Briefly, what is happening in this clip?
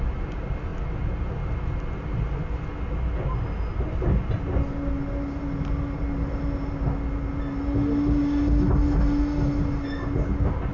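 SEPTA Regional Rail electric commuter train heard from inside the passenger car while running, a steady rumble of wheels on track.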